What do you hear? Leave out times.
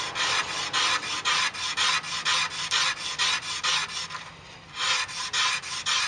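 Fire plow: a western red cedar plow stick scraped rapidly back and forth along a charred groove in a western red cedar board, wearing the wood into char dust to build a coal.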